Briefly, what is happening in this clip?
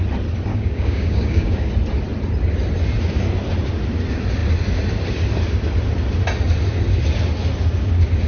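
CN double-stack container freight train rolling past at close range: a steady low rumble of wheels on rail, with a few faint clicks.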